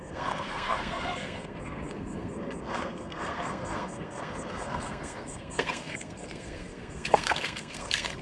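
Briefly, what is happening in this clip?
Daiwa Saltist 4000 spinning reel being cranked in over a steady wash of wind and water.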